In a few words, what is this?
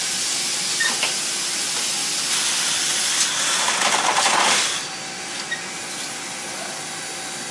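compressed air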